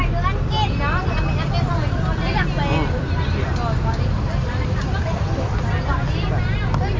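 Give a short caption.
Street traffic, mostly motor scooters, running as a steady low rumble, with people talking nearby and a few short high tones.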